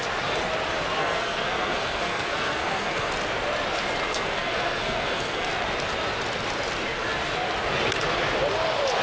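Steady ballpark crowd murmur, then, about seven and a half seconds in, a single sharp crack of a wooden baseball bat hitting a pitched ball for a long foul, with the crowd getting louder after it.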